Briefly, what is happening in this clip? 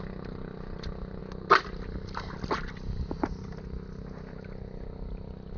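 Steady drone of a running boat engine, with a few sharp knocks.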